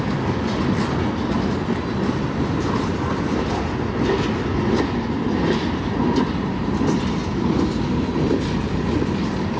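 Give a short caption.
Freight cars of a manifest train rolling past: a steady loud rumble of steel wheels on rail, with repeated clicks and clanks as the wheels pass over rail joints and a faint steady whine underneath.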